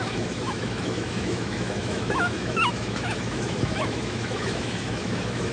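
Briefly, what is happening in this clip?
Chihuahua puppies whimpering in short, high squeaks that slide in pitch.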